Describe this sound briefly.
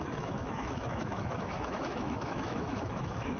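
Steady rumble and rail noise of a passenger train running along the track at speed, heard from on board a coach.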